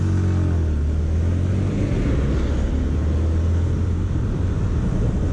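Motorcycle engine running under way, with a steady low drone that rises a little as the bike picks up speed near the start, mixed with wind rush on the microphone.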